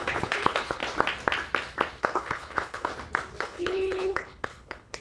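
Audience applauding, the hand claps thinning out and dying away near the end. A voice is briefly heard through the clapping about four seconds in.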